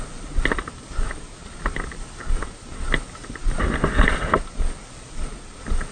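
Footsteps of a person walking over dry woodland floor and undergrowth, about a step every half second or so, with brush and leaves rustling. The rustling is thicker for a moment around three and a half seconds in.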